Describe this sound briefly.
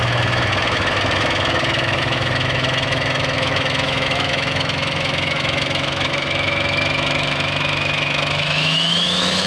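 A modified John Deere pulling tractor's engine idles steadily while hooked to the sled.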